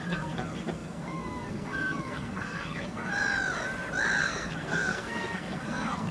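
A flock of mallard ducks and gulls calling: many short, harsh calls overlapping, the loudest about three to five seconds in.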